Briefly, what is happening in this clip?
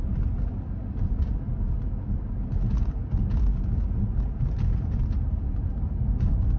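Car driving on a wet road, picked up by a dash cam: a steady low road rumble with scattered light ticks.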